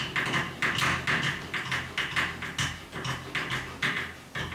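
Screwdriver tightening Phillips pan-head screws into a door handle: a run of short clicks and scrapes, about three a second, dying away near the end.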